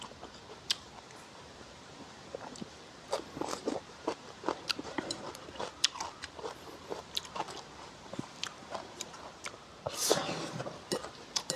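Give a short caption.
Close-miked eating: a mouthful of crispy fried pork and rice being bitten and chewed, with many sharp crunches and clicks and a few longer rustling swells.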